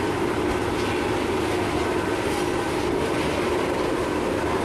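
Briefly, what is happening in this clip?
Steady low rumbling background noise with no clear notes or strokes.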